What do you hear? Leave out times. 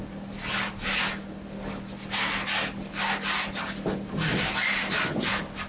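Paintbrush stroking paint across a large canvas.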